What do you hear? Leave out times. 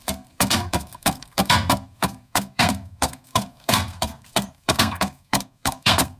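Hand adze (keser) chopping into the inside of a mulberry saz bowl as it is hollowed out.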